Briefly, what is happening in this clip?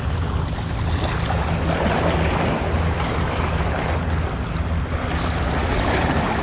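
Wind buffeting the microphone in a steady low rumble, over small sea waves washing and splashing against shoreline rocks in slow swells.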